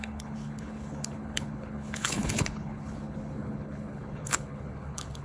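A photo album page being turned, its plastic photo sleeves crinkling in a short burst about two seconds in, with a few small clicks around it, over a steady low hum.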